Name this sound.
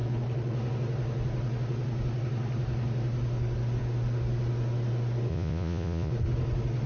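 hum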